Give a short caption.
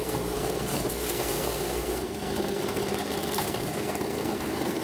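Petrol brush cutter, fitted with a cutting head made from chainsaw chain, running at high speed as it cuts through grass.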